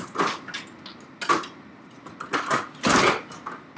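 Several short knocks and rattles from a person moving about out of sight, handling a door; the loudest comes about three seconds in.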